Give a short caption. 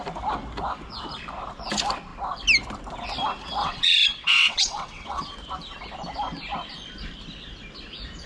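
Mynas calling at a feeding table, with a background of busy bird chatter.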